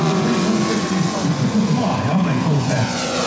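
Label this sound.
model aircraft engine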